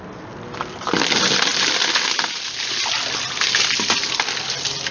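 A bucket of ice water tipped over a person's head, starting about a second in: a sudden loud splash and gush of water hitting his body and the paving stones, with many sharp knocks mixed in.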